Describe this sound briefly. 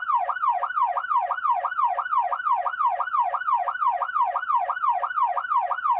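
Police siren in yelp mode.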